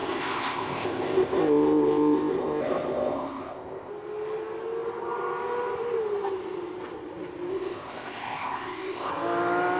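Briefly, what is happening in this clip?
Porsche 911 GT3 RS prototype's naturally aspirated 4.0-litre flat-six running hard on track.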